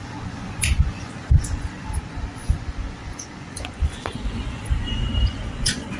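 Eating by hand: fingers mixing rice with crisp deep-fried bitter gourd on a plate, and chewing. Scattered soft clicks and crackles, with a few dull thumps, the loudest about one and a half seconds in.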